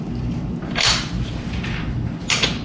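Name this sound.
wrench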